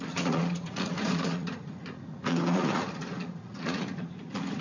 Custom House Quay, Weymouth, UK - Removing train tracks alongside the harbour.
A recording of the removal of the train tracks in Weymouth which ran from the railway station to the ferry terminal alongside the harbour. The cross channel ferry to The Channel Islands and France was discontinued in 2015. The last scheduled trains stopped running in the 1980's.
Recorded with a Tascam DR-05X, edited in Audacity.